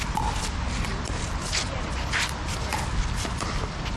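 Pickleball paddles striking the hollow plastic ball during a rally: a string of sharp pops, roughly one every half second to a second, over a low background rumble.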